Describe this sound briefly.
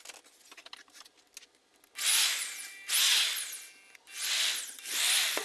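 Electric drill run in four short bursts, boring a hole through the centre of a plastic bottle cap; the motor's whine rises and falls with each trigger pull.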